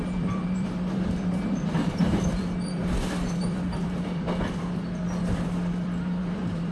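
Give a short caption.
Inside a moving electric commuter train.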